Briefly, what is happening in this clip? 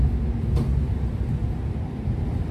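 Steady low engine and road rumble heard from inside a moving bus.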